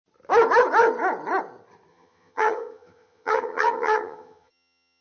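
A dog barking in three quick volleys: about five rapid barks, a single bark, then three or four more.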